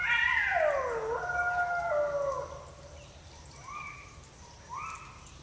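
An animal calling: one long call that glides down in pitch over about two and a half seconds, then two short rising calls about a second apart.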